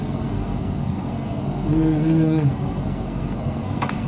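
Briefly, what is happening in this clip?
Crab being eaten by hand: a handful of sharp, scattered clicks as the shell is picked apart and chewed.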